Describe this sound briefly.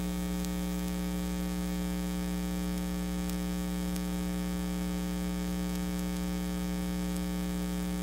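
Steady electrical mains hum with a buzzy edge, unchanging in pitch and level.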